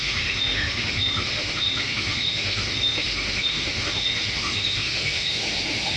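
Large band saw running and sawing through a log: a steady high hiss and whine of the blade in the wood, over a low hum from the machine, with a short high chirp repeating about every 0.6 seconds.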